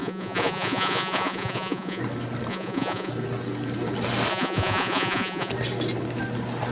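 Clear plastic shoe wrapping and a plastic courier bag crinkling in scattered rustles as they are handled, with a sharp tap about four and a half seconds in. A low steady hum runs underneath.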